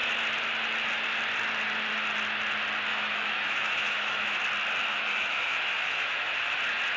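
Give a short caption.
Steady outdoor hiss on the nest camera's microphone.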